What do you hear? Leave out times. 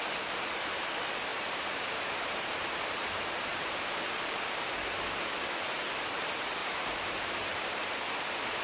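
Intense rain falling steadily on mango and papaya trees, an even, unbroken hiss.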